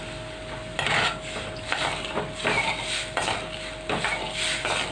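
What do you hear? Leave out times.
Metal ladle stirring in a metal kadai of tempering water with mustard seeds, curry leaves, dried red chillies, salt and sugar.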